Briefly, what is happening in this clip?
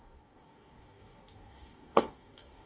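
Light ticks and clicks of a plastic spray can and small model parts being handled on a cutting mat.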